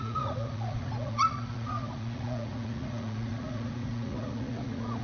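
Four-week-old German Shepherd puppies whimpering in short, faint, wavering calls, with one sharper high yip about one and a half seconds in. A steady low hum runs underneath.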